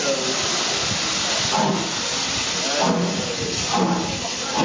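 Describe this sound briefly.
BR Standard Class 2 2-6-0 steam locomotive no. 78022 hissing steam.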